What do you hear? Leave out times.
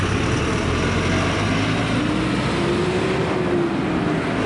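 City road traffic: cars and a bus running past in a steady stream.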